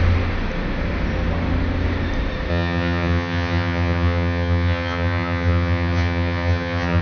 Tianjin Road, Shanghai - Noise on the road
Construction site sounds, Traffic Sound, Binaural recording, Zoom H6+ Soundman OKM II
Zhabei, Shanghai, China, 3 December